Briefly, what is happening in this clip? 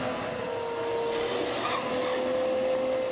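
Wet/dry shop vacuum running with a steady whine as it sucks the last water out of a toilet.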